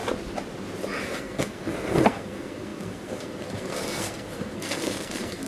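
Handling noise: rustling and light knocks as denim jeans are moved and a gloved hand reaches into a cardboard box. The loudest sound is a brief thump about two seconds in.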